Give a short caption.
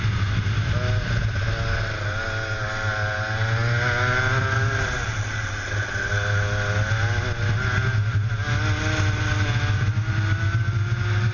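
Kart engine heard from onboard, its pitch repeatedly climbing as it accelerates and falling back as it slows for corners, over a steady low rumble.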